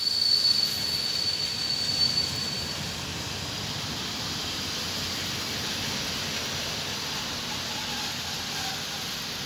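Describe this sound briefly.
PKP Intercity passenger coaches behind an EU07 electric locomotive rolling along the platform.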